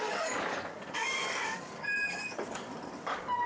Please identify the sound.
Sound effects > Other
the creaking pier in the harbor during a sea storm. Olympus LS10 + Primo Łeba, Poland
creak, field-recording, sea